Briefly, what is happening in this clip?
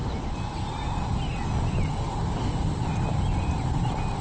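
Summer insect chorus: a steady high-pitched buzz.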